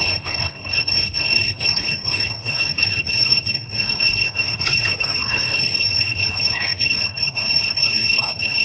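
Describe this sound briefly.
Steady high-pitched drone of insects, with a few short squeaky calls over it.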